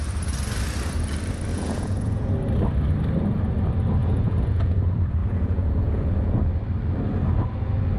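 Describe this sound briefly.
Trail motorcycle engine running steadily as the bike is ridden, heard from a helmet-mounted camera.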